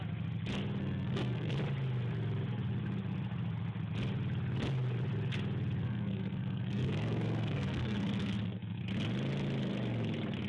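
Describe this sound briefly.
Custom trike built on a 1998 Honda VT600 motorcycle.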